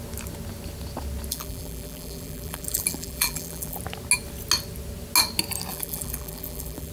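Close-miked eating of a chicken bowl: faint chewing and mouth sounds with small clicks, and four sharp clicks between about three and a half and five and a half seconds in, the last and loudest ringing briefly.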